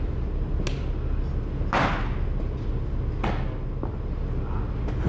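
Sharp knocks of softballs being hit and striking the batting cage, four in all. The loudest, a bright crack near the end, fits a composite slowpitch bat, the 2014 DeMarini CL22, meeting the ball. The knock at about two seconds is also loud, with a ringing tail.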